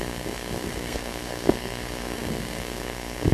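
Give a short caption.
Steady electrical hum from a public-address system in a quiet hall.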